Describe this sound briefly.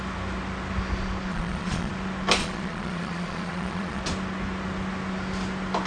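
Hard PVC pipe fittings being handled on a workbench: a few short, sharp clicks and knocks as the pieces are fitted together and set down, over a steady low hum in the room.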